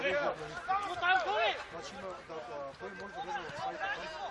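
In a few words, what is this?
male voices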